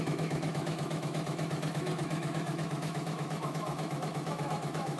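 CNY E900 computerized embroidery machine stitching a design, its needle running in a rapid, even rhythm over a steady motor hum.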